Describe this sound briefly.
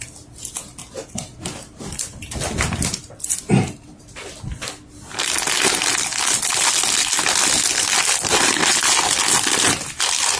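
Clear plastic blister trays and small plastic parts bags crinkling and crackling as they are handled and pulled apart to unpack a figure. The crackling comes in two long spells.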